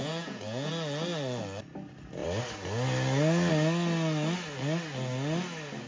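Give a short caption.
Two-stroke gasoline chainsaw cutting through a tree limb.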